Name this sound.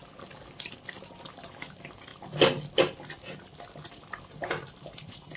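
simmering gravy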